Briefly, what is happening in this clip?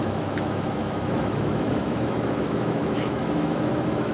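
Diesel engines of a JR Shikoku 2700-series tilting express railcar pulling away from the station, heard inside the carriage: the engine note climbs steadily as the train accelerates.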